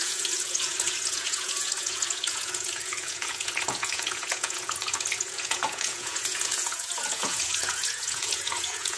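Boiled eggs frying in hot oil in a nonstick kadhai: a steady sizzle with frequent crackles and pops as the oil spits around them.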